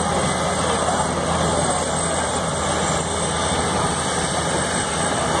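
Steady engine drone with a constant hiss.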